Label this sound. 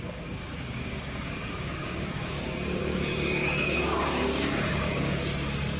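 vehicle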